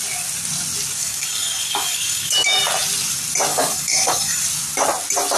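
Spice paste frying in oil in a kadai with a steady sizzle, being fried until the oil separates. From about halfway, a spatula scrapes and stirs it against the pan in quick clusters of strokes.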